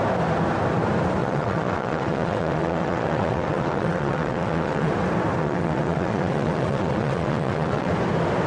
Marks Tey, Colchester, Essex, UK - Wind and Traffic
Recorded around 2am on a bridge over railway tracks. Stereo recording, best listened with headphones.